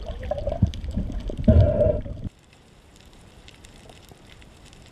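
Underwater sound picked up by an action camera in its housing: a loud low rumble of water movement, with knocks and a couple of short moaning tones, while the diver handles a speared fish. About two and a half seconds in it cuts off suddenly to a quiet underwater hiss with faint scattered crackling clicks.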